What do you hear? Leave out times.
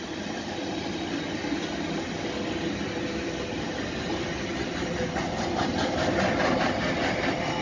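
Container freight train's wagons rolling past at speed: a steady rumble and rattle of wheels on the rails, with a faint squeal of wheels.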